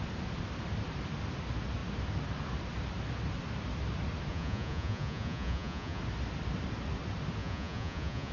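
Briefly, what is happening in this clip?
Steady outdoor rushing noise: an even hiss with a fluctuating low rumble beneath it, and no distinct events.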